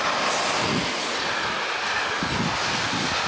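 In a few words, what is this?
freight train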